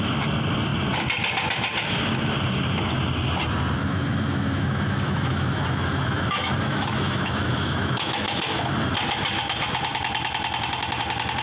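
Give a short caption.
Hydraulic rock breaker on a Caterpillar excavator hammering into stone, a rapid, steady pounding over the running diesel engine, with a few brief pauses.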